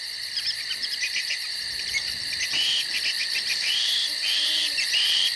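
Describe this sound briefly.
Tropical forest ambience.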